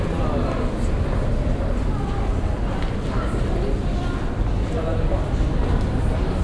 paris, gare de lyon, travellers and ticket machines
ticket machines been used in heavy traffic in the early afternoon, a walk thru to the subway platform
cityscapes international: socail ambiences and topographic field recordings